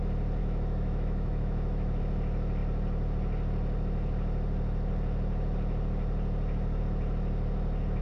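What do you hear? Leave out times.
John Deere 1025R compact tractor's three-cylinder diesel engine running at a steady speed, with no revving.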